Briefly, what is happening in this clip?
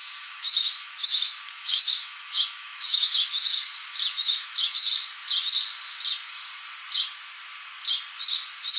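Small songbirds chirping: short, high chirps in quick runs of several at a time, with brief pauses between runs.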